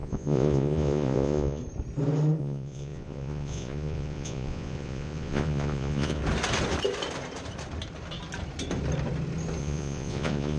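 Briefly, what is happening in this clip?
Heil Rapid Rail side-loader garbage truck heard from inside its hopper.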